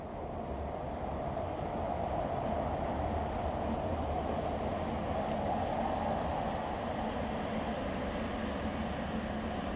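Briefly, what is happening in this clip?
V90 diesel-hydraulic shunting locomotive running past with a steady engine drone that grows louder as it comes close.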